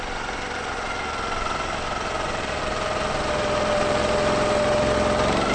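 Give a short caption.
Tinger Dog Pro motorized towing dog's 13.5 hp Briggs & Stratton four-stroke engine running as the tracked machine drives toward and past.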